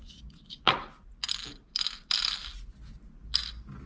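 Small plastic LEGO parts clicking and clattering: a sharp click about a second in, then a few short rattles as small round LEGO pieces are dropped into a small plastic LEGO bin.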